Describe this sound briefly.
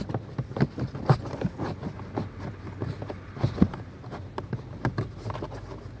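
A pleated cabin air filter being pushed and worked into its plastic housing under the dashboard: irregular scraping and rubbing with many small plastic knocks and clicks.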